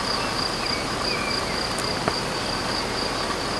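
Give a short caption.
Insects trilling steadily at a high pitch.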